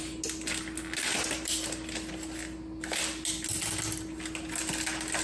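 Irregular clicks, taps and rustles of things being handled in a kitchen, over a steady hum.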